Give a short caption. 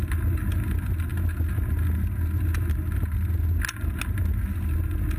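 Riding noise picked up by a GoPro in its housing on a moving bicycle's seat post: a loud, steady low rumble of wind and tyre-on-asphalt vibration, with scattered small clicks and knocks as the mount jolts over bumps in the road.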